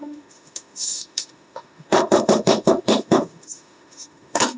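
Rapid tapping by hand: about eight quick knocks in just over a second, evenly spaced, then one more knock near the end.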